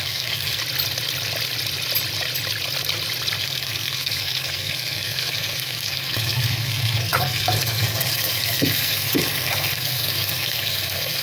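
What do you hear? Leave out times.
Diced potatoes frying in oil in a pan, a steady sizzle with a few sharp knocks.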